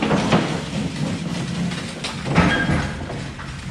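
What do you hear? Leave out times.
A loaded metal bakery rack trolley rumbles over the floor as it is pushed into a rotary rack oven, its stacked trays rattling.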